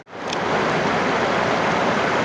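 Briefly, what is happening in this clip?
Clear, shallow stream flowing over rocks: a steady rushing of water.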